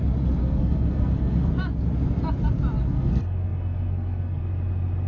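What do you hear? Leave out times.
Semi truck's diesel engine running, heard inside the cab as a low drone whose pitch shifts a few times, with a voice over it in places.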